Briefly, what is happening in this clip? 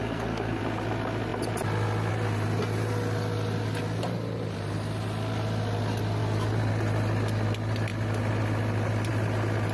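SDLG E680F crawler excavator's diesel engine running steadily under working load as it digs, with a few short knocks from the bucket and boom.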